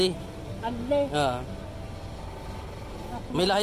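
Conversational speech in short bursts, over a steady background hum of street traffic.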